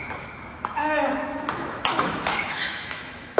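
Table tennis rally: the celluloid-type plastic ball clicking sharply off the rackets, one faced with Pinyi Tsunami rubber, and off the table, about five hits at uneven intervals of a fraction of a second to a second.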